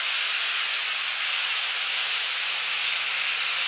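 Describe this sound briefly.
Steady rain falling on the nest: an even hiss with scattered small ticks of drops.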